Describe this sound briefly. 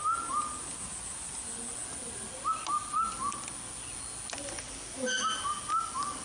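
A bird calling over and over.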